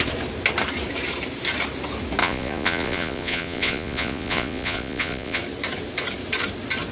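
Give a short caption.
Metal spatula clanking and scraping against a wok in quick, irregular strokes as chicken fried rice is stir-fried, with the rice sizzling steadily underneath.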